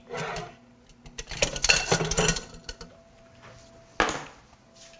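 Metal cookware clattering and clinking while a strainer is dug out of a kitchen cabinet, with one sharp knock about four seconds in.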